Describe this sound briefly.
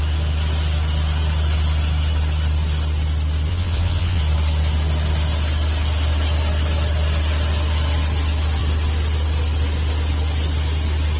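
An engine running steadily.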